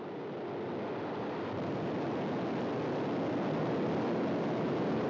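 Soyuz rocket's liquid-fuelled engines, four strap-on boosters and the core stage, running on the launch pad after ignition: a steady wash of noise that grows gradually louder as they build up to full thrust just before liftoff.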